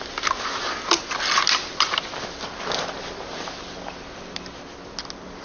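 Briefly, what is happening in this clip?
Unmodified Cobra crossbow pistol being cocked and reloaded by hand: a scattering of sharp plastic-and-metal clicks and small rattles of the mechanism, string and bolt.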